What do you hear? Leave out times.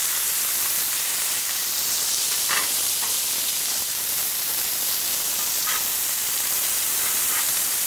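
Smashed ground-beef patties sizzling steadily on a hot flat-top griddle.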